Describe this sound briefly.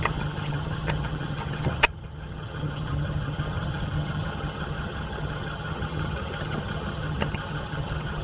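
Vehicle engine idling steadily, with a few sharp clicks scattered over it.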